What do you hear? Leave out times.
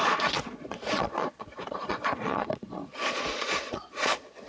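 Uneven rustling, scraping and crunching of something handled close to the microphone.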